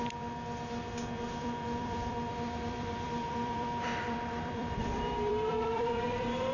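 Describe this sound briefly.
Subway car with a Mitsubishi GTO-VVVF inverter (Yokohama Blue Line 3000A) standing with a steady hum of several tones.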